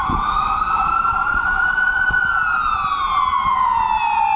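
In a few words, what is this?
fire truck siren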